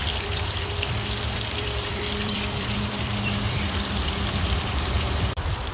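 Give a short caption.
Pork steaks sizzling in a hot cast-iron skillet: a steady crackling hiss full of small pops.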